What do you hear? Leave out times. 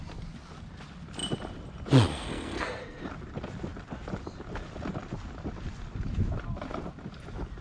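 Wind rumbling on a portable camera's microphone, with handling noise and a few sharp knocks as the camera is carried along, and faint voices now and then.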